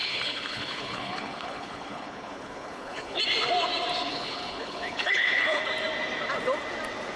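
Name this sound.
shouting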